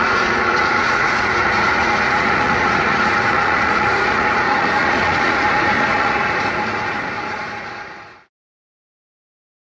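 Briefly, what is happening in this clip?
Steady hiss of water spray washing a tack truck's tank and fittings, rinsing off tack loosened by asphalt solvent, over a running engine's steady hum.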